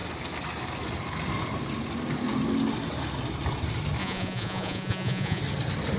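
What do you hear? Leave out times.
Water pouring in steady streams from upturned large plastic water-dispenser bottles into a big stainless steel drum, splashing into the water collecting at the bottom.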